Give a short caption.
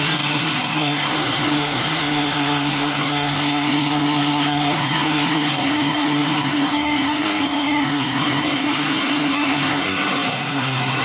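Small 48.6cc petrol engine of a mini garden tiller running at high speed while its six rotary tines churn the soil.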